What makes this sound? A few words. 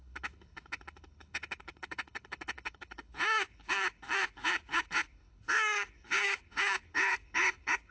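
duck call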